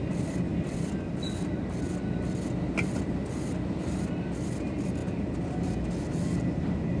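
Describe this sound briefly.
Steady background hum and low rumble of a supermarket aisle.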